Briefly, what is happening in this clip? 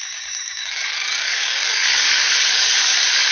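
Draper Storm Force 10.8V cordless 3/8in ratchet run free with no load, its variable-speed trigger eased in.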